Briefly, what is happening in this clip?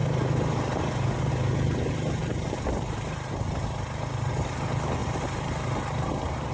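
Engine and road noise from a small vehicle in motion, heard from on board through its open side.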